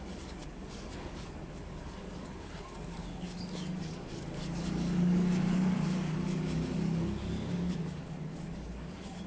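Red felt-tip marker scratching on paper in short strokes as letters are coloured in. Around the middle a low drone swells and then fades.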